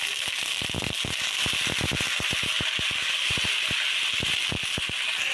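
Water hitting hot ghee and golden-fried onions in a non-stick wok, bursting into a steady sizzle. Many sharp clicks run through it as a spatula stirs the pan.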